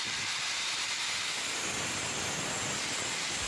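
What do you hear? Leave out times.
Angle grinder with a thin cutoff disc cutting through a steel bicycle chain held in a vise.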